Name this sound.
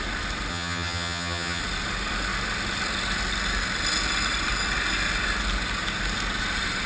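engine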